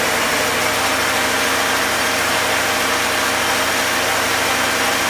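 Chevrolet Performance 350 H.O. small-block V8 crate engine in a Jeep CJ-7 running steadily, with an even, unbroken engine pulse.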